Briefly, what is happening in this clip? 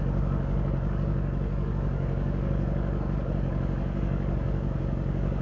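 Motorcycle engine idling steadily, an even low rumble.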